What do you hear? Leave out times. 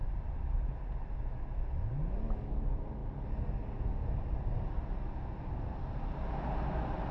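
BMW 135i's turbocharged straight-six through an aftermarket performance exhaust, heard from inside the cabin while accelerating.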